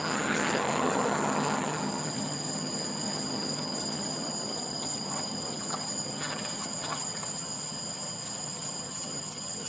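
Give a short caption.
Night insects chirring steadily in two unbroken high tones.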